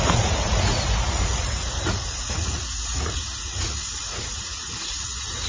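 Hiking boots stepping on a steel-mesh boardwalk, the footsteps growing fainter as the walker moves away. Under them runs a steady high hiss and a low rumble.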